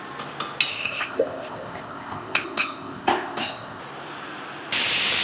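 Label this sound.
pressure cooker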